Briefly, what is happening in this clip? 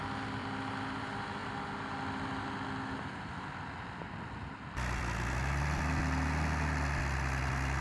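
Ursus farm tractor diesel engines running in the field, heard in several short clips one after another.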